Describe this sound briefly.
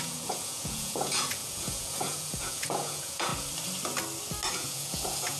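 Steel spoon stirring and scraping an onion-tomato masala as it fries in oil in a kadhai: irregular scrapes and clinks against the pan over a low sizzle, with a few sharper scrapes now and then.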